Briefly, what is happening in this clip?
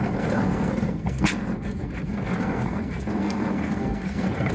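1911 Fairbanks-Morse Type N 8 HP four-cycle hit-and-miss gas engine running.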